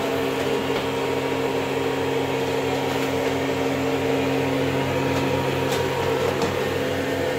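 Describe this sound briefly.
3D printer's cooling fans running with a steady hum and a few steady tones, the hotend fan still spinning while the hot end cools after a finished print.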